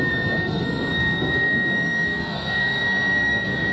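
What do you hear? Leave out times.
Heavy military vehicle's engine running loudly, with a steady high whine over a rumble; the whine creeps slightly up in pitch.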